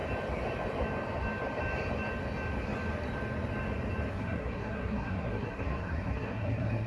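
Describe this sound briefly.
Double-stack intermodal freight train rolling along the tracks, a steady rumble with faint steady high tones above it.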